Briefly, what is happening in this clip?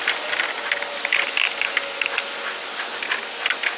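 Pliers and wire clicking and scraping against a metal wire-mesh basket.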